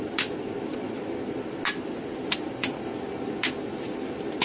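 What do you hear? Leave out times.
Sharp plastic clicks, about seven of them at irregular intervals, as small 3D-printed catapult card parts are snapped and pressed together by hand.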